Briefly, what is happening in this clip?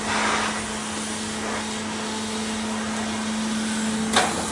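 Vintage Nilfisk GA70 canister vacuum cleaner running with a steady motor hum, its floor nozzle pushed back and forth over carpet in repeated swishes of suction noise, with a few sharp knocks along the way.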